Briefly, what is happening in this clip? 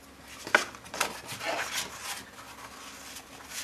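Stiff watercolour-paper sheets being handled and shuffled, rustling, with a few sharp taps and clacks.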